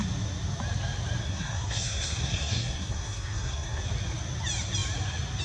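A bird calling in two runs of quick, high, falling chirps, one about one and a half seconds in and one near the end, over a steady low rumble.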